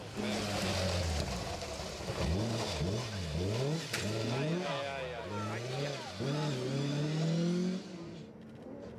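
Classic Ford Escort rally car's engine revving hard on a gravel stage, the revs climbing and dropping sharply several times in quick succession as the driver works the throttle and gears through the corner, then holding high before dropping away about a second and a half before the end.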